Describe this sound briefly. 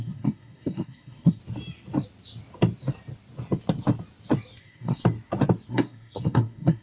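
Socket wrench clicking and knocking on the washing machine pulsator's 10 mm centre bolt as it is loosened.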